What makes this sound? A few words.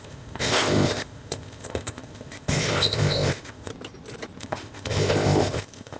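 drill press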